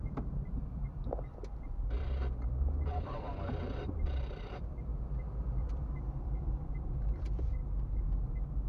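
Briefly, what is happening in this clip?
Road and engine rumble of a moving car heard from inside the cabin, low and steady.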